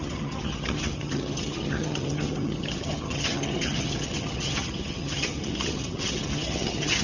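Shiny metallic gift-wrapping paper crinkling in faint, irregular rustles as a present is pulled open by hand.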